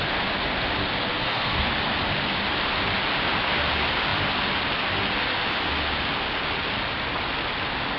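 Steady rushing noise of ocean surf on a rocky shoreline, with a low rumble underneath.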